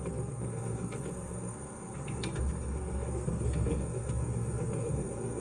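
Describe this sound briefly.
Wood lathe running while a turning tool cuts the foot of a spinning oak bowl: a steady hum and rush that swells and eases with the cut.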